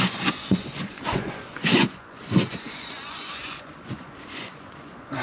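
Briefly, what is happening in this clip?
Handling noise from an angler fighting a hooked catfish from an inflatable boat: rod, reel and body against the boat.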